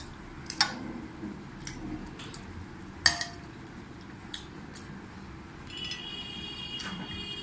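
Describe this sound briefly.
Steel serving spoon clinking and scraping against ceramic serving bowls and plates as curry is ladled out: scattered sharp clinks, a few of them ringing briefly.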